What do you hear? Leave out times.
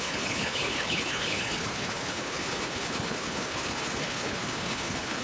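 Waterfall rushing steadily.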